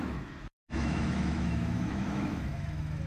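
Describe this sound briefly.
Engine of a Mitsubishi Pajero Sport off-road SUV revving under load on a steep mud climb, its pitch rising and falling.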